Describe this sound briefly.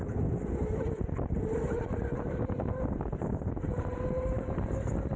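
Rental go-kart driven hard, heard from onboard: a motor whine that rises and falls with speed through the corners, over a steady rumble of tyres and chassis with frequent short rattles and knocks.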